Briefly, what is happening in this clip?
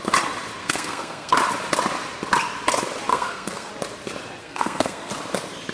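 Pickleball paddles striking a plastic pickleball in a fast rally.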